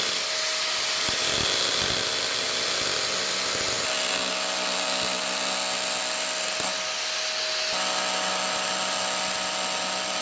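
Arbortech Power Chisel, a reciprocating chisel driven by an angle grinder, running steadily as its V chisel cuts a groove into wood: an even hiss over a faint motor hum.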